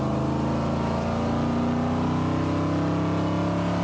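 Supercharged 350 small-block Chevy V8 of a 1975 Chevrolet C20 pickup under way, heard from inside the cab. The engine note rises gently over the first two seconds, then holds steady.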